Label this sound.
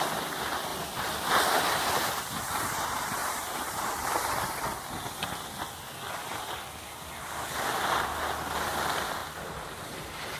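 skis on snow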